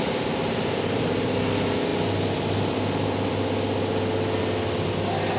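Hero HF Deluxe motorcycle's small single-cylinder engine idling steadily.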